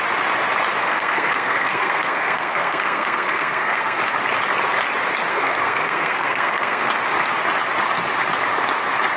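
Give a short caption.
Audience applauding steadily.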